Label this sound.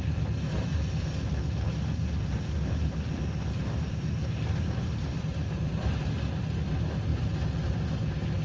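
train locomotive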